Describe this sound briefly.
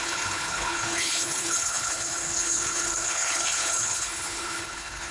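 CNC router spindle running steadily at high speed while a single-flute up-cut spiral bit cuts a circle in 3/8-inch cast acrylic.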